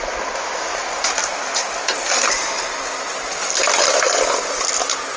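Scattered small clicks and crackling, with a denser patch of crackling about four seconds in.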